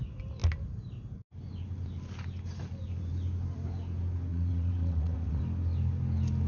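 Small birds chirping outdoors: short, high, falling chirps repeated every half second or so. Behind them a steady low hum builds up after the sound cuts out for an instant about one and a half seconds in, with a few sharp clicks scattered through.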